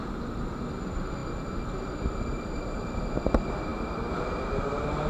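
Aleksandrovets metro train pulling away from the platform: a steady high electrical whine over a rumbling hum, with one sharp clack about three and a half seconds in, and a rising motor whine starting near the end as the train picks up speed.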